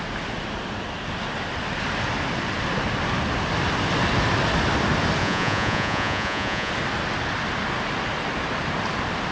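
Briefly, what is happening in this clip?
Waves breaking on a sandy beach.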